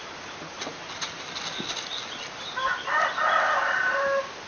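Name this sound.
rooster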